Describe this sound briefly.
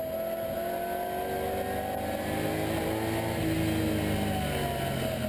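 TVR Tuscan V8 race car's V8 engine heard from inside the cabin under hard running.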